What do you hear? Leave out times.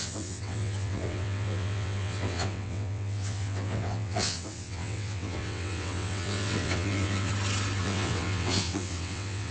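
YX-CS35 automatic screw assembly machine for plastic corner connectors running its cycle. A steady low hum carries clicks and clatter of its pneumatic mechanisms.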